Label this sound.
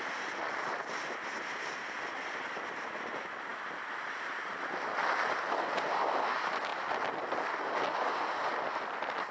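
wind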